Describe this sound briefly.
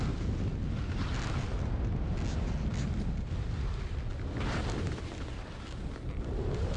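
Wind buffeting a moving microphone as a low, steady rumble, with skis carving down firm groomed snow: a hissing scrape swells up at each turn, about half a dozen times.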